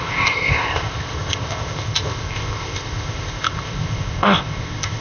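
Close-up eating sounds: chewing a fried chicken wing with scattered sharp mouth clicks and one louder crackle about two-thirds of the way through.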